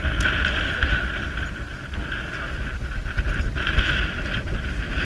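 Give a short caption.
Wind rumbling on the microphone, over a steady higher hiss that swells slightly now and then.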